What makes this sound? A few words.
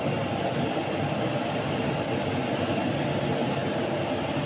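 furnace burner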